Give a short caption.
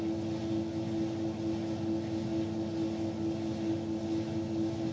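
Beko WTK104121W front-loading washing machine on the intermediate fast spin of its drum clean programme: the drum spinning at steady speed with a constant motor tone.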